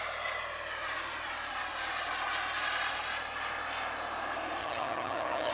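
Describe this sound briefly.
Jetsmunt TS-166 turbine of a Feibo Viper Jet RC model jet flying past.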